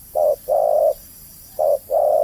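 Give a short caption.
Spotted doves cooing: a run of short, low, repeated coos in small groups.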